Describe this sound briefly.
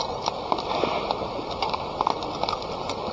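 Campfire crackling.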